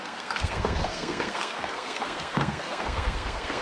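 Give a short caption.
Fast river water rushing steadily past a kayak, with low thumps and buffeting coming and going.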